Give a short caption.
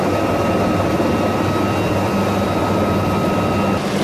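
UH-1Y Venom helicopter running on the ground and lifting off, its twin turbine engines and four-blade main rotor making a steady heavy thrum with a thin turbine whine above it. The sound shifts abruptly several times where the shots change.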